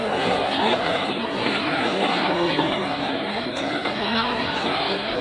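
Model trains running on a model railway: a steady whirring and rolling noise from the locomotive's small electric motor and the wagons' wheels on the track.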